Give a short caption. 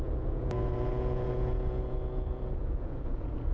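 Sport motorcycle engine under way.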